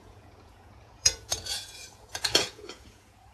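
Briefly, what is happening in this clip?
Stainless-steel slotted skimmer scraping and clinking against a steel pot as boiled chicken pieces are scooped out of the water, in about five separate strikes.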